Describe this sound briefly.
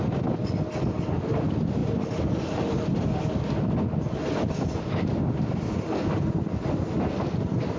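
Electric commuter train of the Konan Railway Owani Line running at speed, heard through an open side window: steady rumble of wheels on rail with repeated clacks over rail joints and air rushing past.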